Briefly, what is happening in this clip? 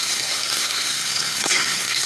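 Pig liver and onion stir-fry sizzling in a metal pan while being turned with wooden chopsticks, which clack against the pan several times.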